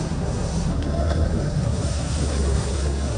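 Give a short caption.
Passenger ferry's engines running with a steady low drone as the boat moves off across the water.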